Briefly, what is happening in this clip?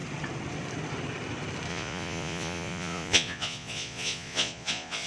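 Metal ladle striking and scraping a large iron wok as fried rice is tossed.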